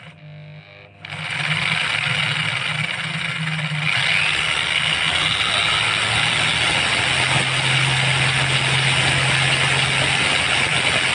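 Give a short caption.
Angle grinder fitted with a chainsaw attachment running on a homemade speed regulator.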